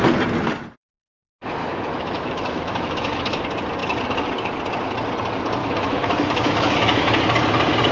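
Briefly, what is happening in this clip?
A pair of Class 73 electro-diesel locomotives passes at speed with a rake of coaches, and the wheels clatter rhythmically over the rail joints as the coaches go by. After an abrupt cut, a Class 33 diesel's Sulzer engine runs steadily and grows louder as the locomotive moves off from the station.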